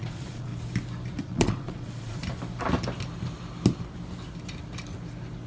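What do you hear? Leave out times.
Plastic LEGO bricks clicking and clattering as they are pressed together and handled on a tabletop: faint, irregular clicks, some in quick little clusters, over a steady low hum.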